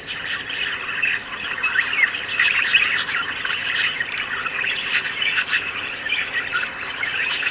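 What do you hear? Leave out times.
Recording of a flock of wild budgerigars chattering, many quick overlapping chirps and warbles, played through computer speakers.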